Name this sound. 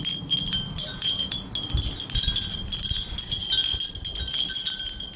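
wind chime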